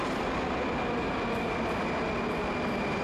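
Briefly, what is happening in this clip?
Moscow Metro 81-740/741 articulated train pulling into a station: wheel rumble and a high whine, with tones falling in pitch as it slows.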